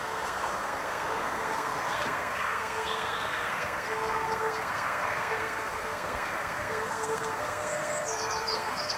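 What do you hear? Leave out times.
Outdoor ambience of birds singing.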